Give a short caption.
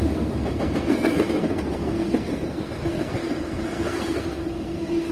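Freight train cars rolling past close by: a loud, steady rumble of steel wheels on the rails with clickety-clack over the rail joints and a steady droning tone underneath.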